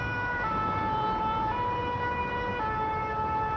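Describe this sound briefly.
Two-tone emergency-vehicle siren, alternating steadily between a high and a low note, over a low rumble of traffic or ambient noise.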